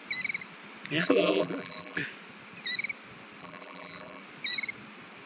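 Killdeer giving sharp, high alarm calls in about six quick bursts of repeated notes. This is a parent bird guarding its newly hatched chicks from a person close by.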